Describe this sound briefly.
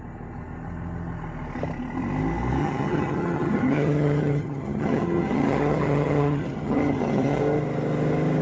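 First-generation Cummins inline-six turbo diesel pickup accelerating hard, heard from inside the cab.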